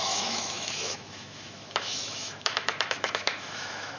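Chalk on a blackboard: a hissing scrape over the first second, a sharp tap and short scrape about two seconds in, then a quick run of about ten sharp taps near the end.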